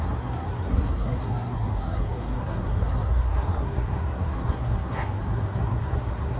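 Backyard ambience: small birds chirping, with short high calls scattered throughout, over a low steady rumble.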